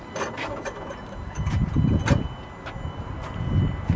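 Peterbilt 389's tilt hood being pulled open by hand: low rumbling with scattered clicks and knocks as it swings forward, one sharper clack about two seconds in.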